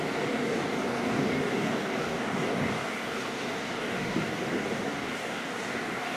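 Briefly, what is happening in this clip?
Grafton & Upton Railroad diesel locomotive and passenger coaches moving slowly past, a steady running noise of engine and wheels on the rails.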